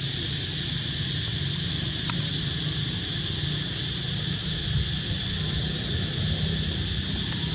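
Steady outdoor ambience: a continuous high-pitched insect drone with a low rumble underneath.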